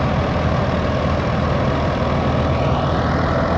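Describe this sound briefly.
Tractor-driven wheat thresher running steadily: the tractor's diesel engine working under load as it turns the thresher by belt and pulley, mixed with the whir of the thresher drum.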